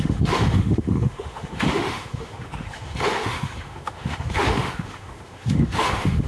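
Muddy water being bailed with a bucket: a scoop and a splash of flung water about five times, one every second and a half or so.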